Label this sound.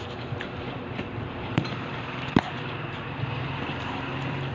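traffic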